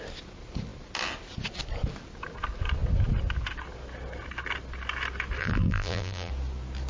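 Hands working a LEGO candy machine: plastic bricks and its mechanism clicking, rattling and knocking, with a sharp knock about one and a half seconds in and a heavier thump about five and a half seconds in.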